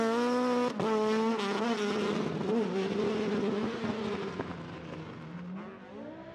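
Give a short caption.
Rally car engine revving hard.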